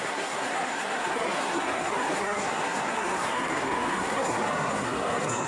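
Busy city-street ambience: a steady wash of traffic noise with the voices of passers-by crossing the road.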